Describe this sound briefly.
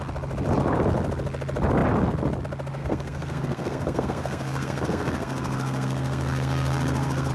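Robinson R44 helicopter touching down from a low hover.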